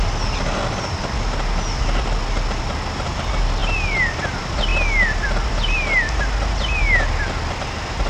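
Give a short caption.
A bird calling with short, clear whistles that slide downward in pitch.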